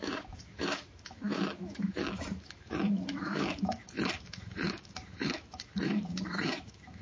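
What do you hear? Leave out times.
A cat chewing close to the microphone.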